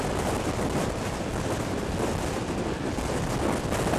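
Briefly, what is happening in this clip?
Wind buffeting the microphone held out of a moving train carriage's window, over the steady running noise of the train on the track.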